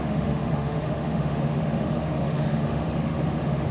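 Steady low hum with a faint hiss: room background noise, unchanging throughout.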